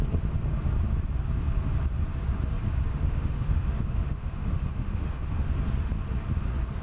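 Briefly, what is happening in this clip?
Atlas V rocket engines heard from the ground during ascent.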